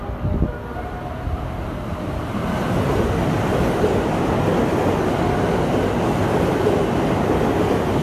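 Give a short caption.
Six-car JR West 227 series electric train passing through the station at speed without stopping.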